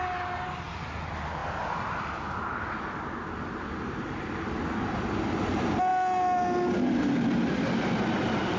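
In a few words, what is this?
freight train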